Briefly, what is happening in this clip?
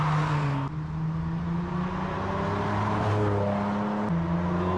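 Cars accelerating past one after another on a wet road. Their engine notes rise and fall in pitch as each one pulls away, over the hiss of tyres on wet tarmac.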